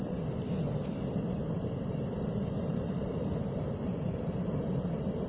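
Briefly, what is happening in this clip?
Sparse light clinks and knocks of tea-making gear being handled.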